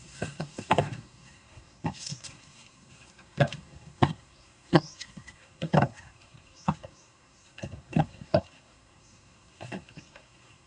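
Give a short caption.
Cut wooden poles knocking against each other and the frame as they are laid one by one into a pole platform: a long string of irregular sharp wooden knocks and clunks.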